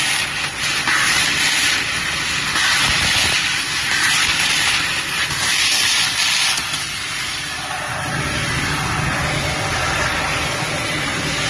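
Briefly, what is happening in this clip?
Fiber laser cutting 3 mm aluminium sheet.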